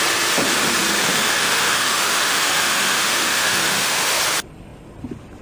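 Loud, steady rushing of a fast river in rapids, with a faint low hum under it. The rushing cuts off suddenly about four seconds in, leaving a much quieter steady hum.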